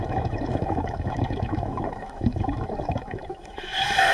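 Muffled underwater rumble with small knocks as a diver shifts in the current. About four seconds in comes a loud hissing breath through the diver's breathing gear.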